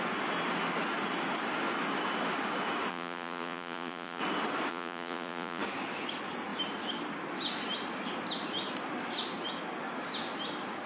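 Birds chirping over a steady hum of city traffic. For the first half there are short falling chirps about once a second; then, after a cut, a quicker run of sharp chirps over a quieter hum.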